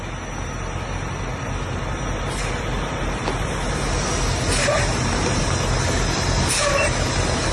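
Semi truck's diesel engine running at a low, steady rumble that grows louder as the tractor backs under a trailer to hook up. A few brief sharp sounds rise above it, the clearest about four and a half and six and a half seconds in.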